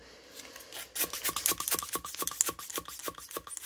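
Wet ink being spattered onto a paper page: a rapid run of small scratchy ticks, about ten a second, starting about a second in and lasting nearly three seconds.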